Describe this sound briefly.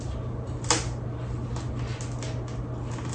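Rustling of large plant leaves and handling of a potted plant.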